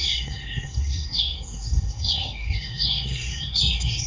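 Small birds chirping, faint: a quick run of short, high chirps that each sweep downward in pitch, several a second.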